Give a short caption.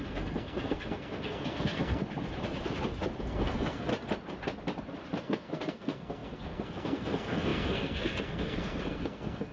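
Narrow-gauge steam train running, heard from aboard a passenger coach: a steady rumble with wheels clattering over the rail joints.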